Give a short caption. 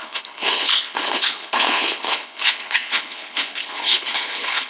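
Close-up eating sounds of a person eating hot dumpling hot pot: many short wet mouth clicks and smacks of chewing, with several brief slurps or breathy hisses.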